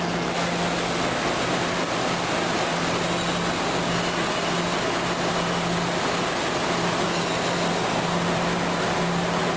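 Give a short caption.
Steady rumble and running noise of MBTA Green Line light-rail trains in an underground subway station, with a steady low hum that drops out briefly now and then.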